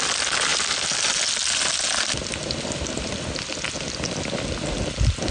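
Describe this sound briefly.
Potatoes frying in a pan, a dense crackling sizzle.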